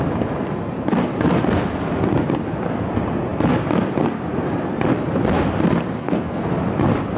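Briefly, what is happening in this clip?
Aerial firework shells bursting in rapid succession.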